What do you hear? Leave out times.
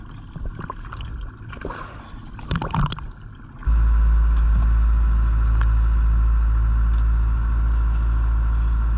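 Water sloshing and splashing in uneven surges around the camera at the sea surface.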